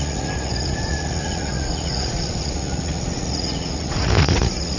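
Insects chirping steadily in a grassy field, with a low rumble underneath and a brief louder rustle about four seconds in.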